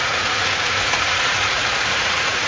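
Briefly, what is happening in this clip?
OO gauge model trains running on track.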